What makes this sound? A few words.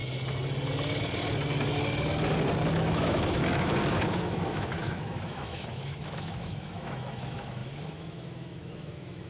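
armored vehicle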